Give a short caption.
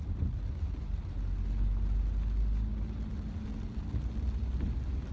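Car driving, heard from inside the cabin.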